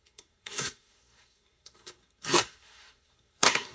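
Packing tape on a cardboard box being slit open with a metal tool, in three short strokes.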